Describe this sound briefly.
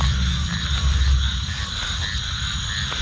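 Chorus of many frogs calling together, a steady high trilling with repeated calls through it, over a low rumble.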